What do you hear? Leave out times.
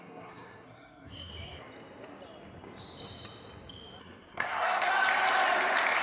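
Badminton singles rally on a wooden indoor court: shoe squeaks and footfalls, with sharp racket strikes on the shuttlecock, echoing in the hall.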